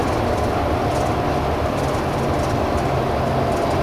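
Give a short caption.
Route bus on the move, heard inside the cabin: a steady engine hum and road rumble, with a faint steady whine and scattered clicks and knocks from rattling fittings.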